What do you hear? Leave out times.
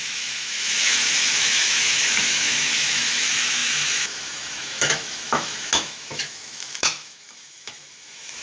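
Ground pork with chopped onion and garlic sizzling in oil in a stainless steel pan, stirred and broken up with a metal spatula. The sizzle is steady for most of the time.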